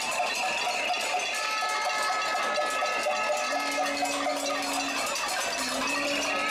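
Many pots and pans beaten with spoons and lids in a cacerolada protest: a dense, continuous metallic clatter with ringing tones held above it.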